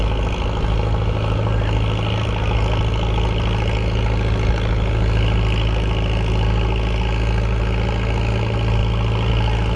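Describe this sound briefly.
Antique tractor engine idling steadily, an even low hum with no change in speed.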